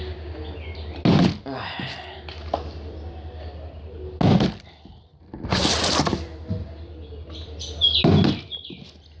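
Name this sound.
water bottle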